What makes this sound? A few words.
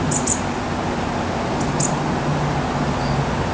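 animal chirp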